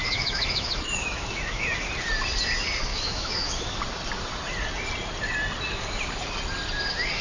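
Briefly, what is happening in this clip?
Many birds chirping and trilling over a steady hiss of rain.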